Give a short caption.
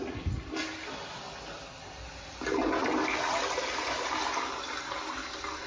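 2007 Western Pottery Aris toilet flushing.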